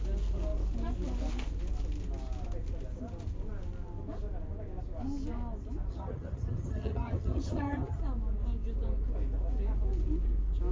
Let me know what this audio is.
A short ride in the Athens underground which took place on the 15th of July 2019.
People talking can be heard, the different announcements for each station, the door opening and closing etc.